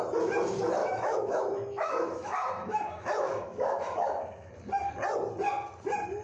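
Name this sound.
dog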